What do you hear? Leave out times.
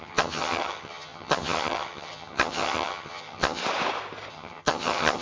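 Browning BDA .380 ACP semi-automatic pistol being fired.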